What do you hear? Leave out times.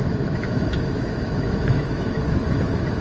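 Car interior noise picked up by a windshield dashcam: a steady low rumble of engine and tyres as the car drives slowly in traffic.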